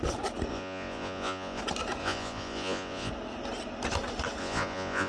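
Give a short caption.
A cardboard toy box being opened and handled: flaps and tabs pulled and paper instruction sheets shifted, giving a scattered run of small clicks and rustles.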